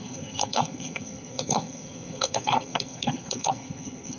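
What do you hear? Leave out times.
Computer mouse and keyboard clicks, about a dozen short sharp clicks at irregular intervals, over a faint steady high-pitched whine.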